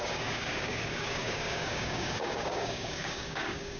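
Thick filet steak sizzling in a hot pan, a steady hiss with two brief knocks in the second half.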